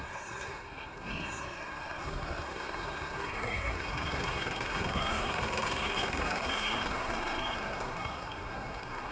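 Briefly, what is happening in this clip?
Wind and road-traffic noise heard from a moving bicycle on a city street, with a bus running just ahead.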